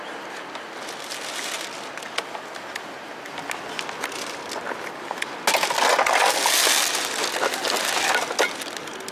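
Handling noise: the camera being gripped and moved, with scattered clicks and a louder stretch of rubbing and scraping against the camera body from about five and a half to eight and a half seconds in.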